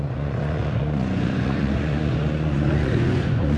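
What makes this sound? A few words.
engine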